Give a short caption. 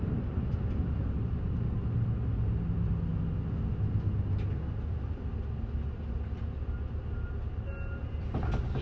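Mitsubishi Fuso Aero Midi (KK-MK27HM) diesel city bus running, heard from inside the cabin: a steady low engine drone and road rumble.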